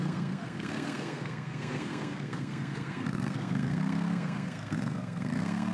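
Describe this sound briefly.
Quad bike (ATV) engine revving up and down.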